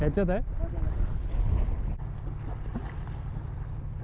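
Wind buffeting the microphone over sea water lapping at a concrete jetty. A steady low boat-engine drone joins a little after halfway.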